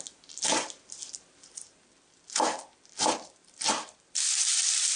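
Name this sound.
frying pan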